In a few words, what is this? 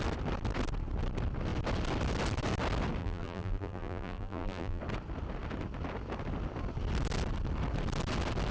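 wind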